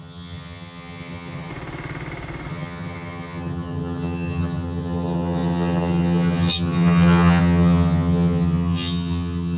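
A motor vehicle engine drawing closer, growing steadily louder, loudest about six and a half to eight and a half seconds in, then fading as it passes.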